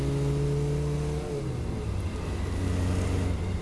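Morris Minor Traveller's engine pulling in second gear, heard from inside the car, its revs climbing slightly and then falling away about one and a half seconds in, settling to a lower steady note.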